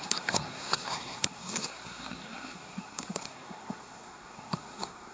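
Handling noise from a camera being adjusted: scattered sharp clicks and taps, a quick cluster at the start and a few more spread through the rest, over a faint steady hiss.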